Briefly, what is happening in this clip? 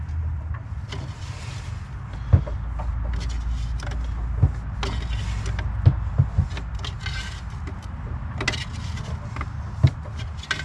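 Hands working the fuel filter off the top of a 7.3 IDI diesel engine: scattered clicks, taps and rubbing of metal fittings and the filter housing.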